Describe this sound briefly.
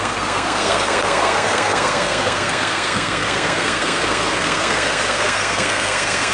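Heljan Class 58 model diesel locomotive and its wagons running on the layout's track, a steady whirring rumble of motor and wheels on rail.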